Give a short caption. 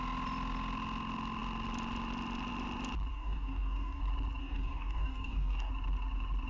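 BMW R1200GS boxer-twin engine running as the motorcycle rides along.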